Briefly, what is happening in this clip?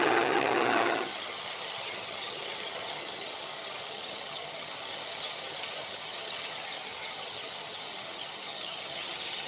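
Boeing 757 jet engines at taxi power, a steady hiss and whine.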